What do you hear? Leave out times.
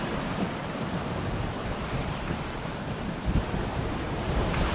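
Wash of waves and rushing sea water around a trimaran sailing under way, with wind buffeting the microphone in a low gusty rumble.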